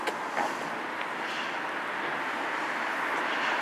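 Steady vehicle noise, growing gradually louder towards the end, with a couple of faint clicks in the first second.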